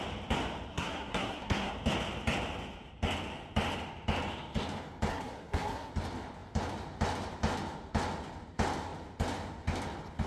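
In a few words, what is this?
hammer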